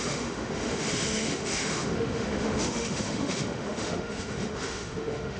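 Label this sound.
passenger train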